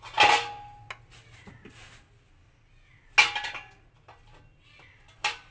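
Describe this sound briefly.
Metal spoon clinking and scraping against a glass bowl while spreading melted dark chocolate: a few sharp clinks with a short ring.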